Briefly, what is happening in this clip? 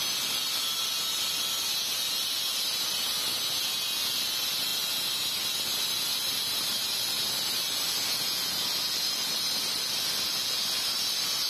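Handheld electric marble cutter with a cold-pressed segmented diamond blade cutting dry through a granite slab. It makes a steady, loud grinding with a high whine as the blade bites the stone.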